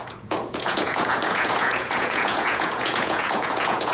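Audience applauding: the clapping begins at once, swells to a full, loud round within the first second, and then holds steady.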